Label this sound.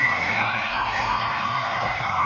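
siren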